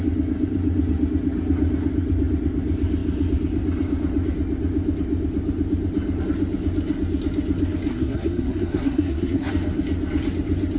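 Under-floor machinery of a JR 719 series 5000 electric train running with a steady, fast-pulsing low rumble while the train stands with its doors open.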